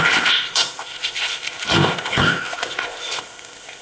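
A small screwdriver clicking and scraping as it backs out a screw from an iMac G5's plastic blower fan. Then, about two seconds in, come a couple of louder knocks as the loose fan housing is handled and lifted off its metal mounting.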